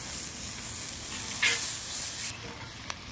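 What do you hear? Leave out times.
Chicken and vegetables sizzling on a grill grate and in a cast-iron skillet over a wood fire: a steady hiss.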